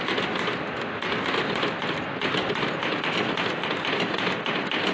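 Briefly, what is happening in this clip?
Keys of a Godrej manual typewriter struck in a fast, steady stream of sharp clacks as the typebars hit the paper, a short word typed over and over as a typing drill.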